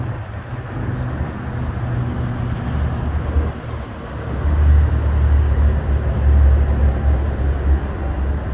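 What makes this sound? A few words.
vehicle engine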